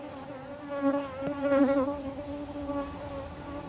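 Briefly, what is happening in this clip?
Flies buzzing.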